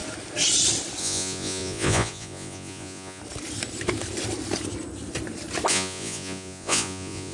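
Handling noise on a phone's built-in microphone as the phone is jostled: a short rustle about half a second in, then three sharp knocks against the phone, the first the loudest.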